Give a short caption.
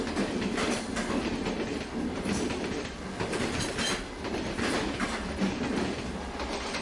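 Indian Railways passenger train running at speed, heard from inside the coach: a steady rumble with repeated clicks of the wheels over the rail joints.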